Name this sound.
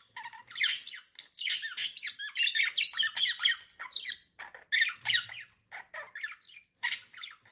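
budgerigar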